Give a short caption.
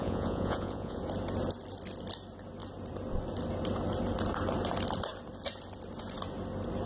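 Plastic bubble wrap crinkling and crackling as hands pull a small boxed phone out of it and turn the box over, with irregular clicks and rustles. A faint steady hum runs underneath.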